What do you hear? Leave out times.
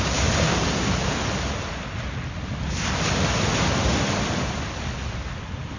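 Small Lake Ontario waves breaking and washing up a pebble beach.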